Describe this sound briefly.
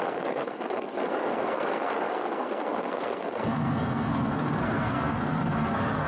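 Blizzard wind blowing hard across the microphone.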